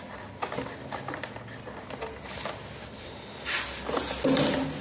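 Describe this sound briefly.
Coaxial F-connectors being screwed onto a satellite multiswitch's input ports by hand: small metal clicks and scrapes.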